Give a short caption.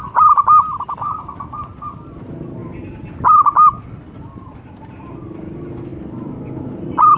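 A zebra dove (perkutut) cooing: three short phrases of quick, bouncing staccato notes.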